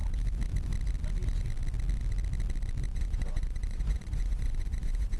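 Suzuki Grand Vitara driving slowly over a snow-covered road, heard from inside the cabin: a steady low rumble of engine and tyre noise.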